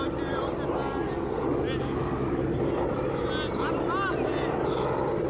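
Open-air ambience: birds chirping in quick repeated calls over a low steady drone, with faint distant voices.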